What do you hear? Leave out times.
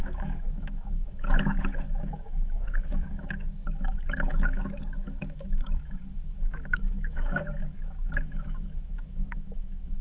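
Underwater sound picked up through an action camera's waterproof housing: a steady low muffled rumble with irregular sharp clicks and knocks scattered through it.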